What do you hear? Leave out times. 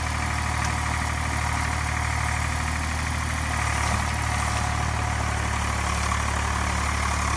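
Eicher 485 tractor's three-cylinder diesel engine running steadily under load with a low, even drone.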